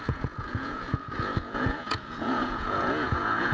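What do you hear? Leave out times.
Off-road dirt bike engine heard from on the bike, revving up and down again and again as the throttle is worked along a rough trail. Frequent short knocks and clatter from the bike bouncing over the ground.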